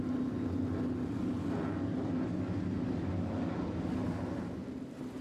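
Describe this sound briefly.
High-performance offshore powerboats passing at speed, one after another: a steady, loud engine drone over water and wind noise on the microphone.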